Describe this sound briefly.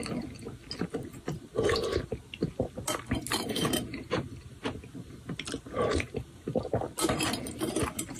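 Close-up chewing and biting of a mouthful of chicken pozole, quiet and irregular, with short crunches.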